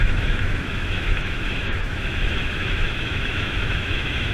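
Steady rolling noise of a mountain bike on a dirt track, with wind buffeting the microphone as a low rumble under a continuous hiss.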